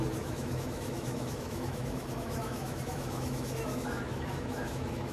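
Felt nib of a colorless Copic alcohol blender marker rubbing in quick, faint scratchy strokes over colored pencil on paper, blending the pencil layers, over a steady low hum.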